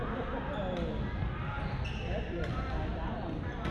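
Badminton rackets striking a shuttlecock in a rally: a few sharp hits, one to one and a half seconds apart, ringing in a large gym hall.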